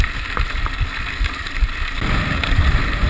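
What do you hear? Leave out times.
Rigid 29er mountain bike rolling over a gravel road: tyre crunch and frame rattle with wind buffeting the microphone.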